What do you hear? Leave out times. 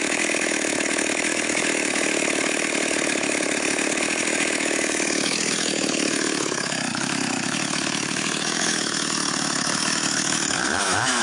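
Stihl 028 AV Super two-stroke chainsaw idling steadily.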